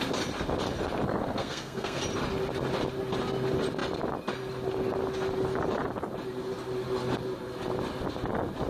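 Passenger train running slowly, its wheels clicking and knocking irregularly over the rail joints beneath a steady rumble. A steady low tone comes in about a second in and fades out near the end.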